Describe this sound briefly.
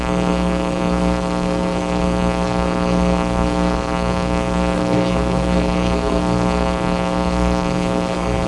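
Steady electrical mains hum, a buzzing drone with many harmonics, at an unchanging level, with a few faint brief noises scattered through it.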